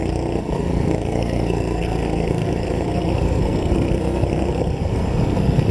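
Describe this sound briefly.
Go-kart engine running hard, heard from on board, its pitch rising and falling again and again as the kart speeds up on the straights and slows for the corners.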